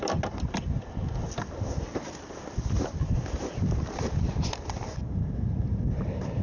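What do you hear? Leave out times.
Wind buffeting an outdoor camera microphone.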